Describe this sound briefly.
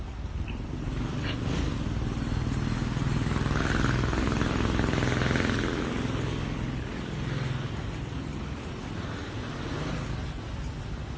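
Night street noise: a steady low rumble, with a few brief louder swells of noise.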